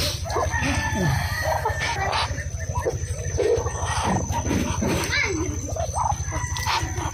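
Farm poultry calling: a scatter of short calls, the loudest about three and a half seconds in, over a steady low hum.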